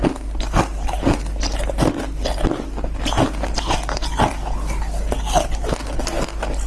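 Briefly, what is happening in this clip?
Close-miked mouth sounds of biting, sucking and chewing colourful spiral lollipops: a dense, irregular stream of crunches and sharp clicks, over a faint steady low hum.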